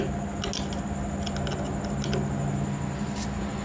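Screwdriver working a screw loose on an old sewing machine's needle-bar clamp: a few light metal clicks and scrapes spread over the few seconds, over a steady low hum.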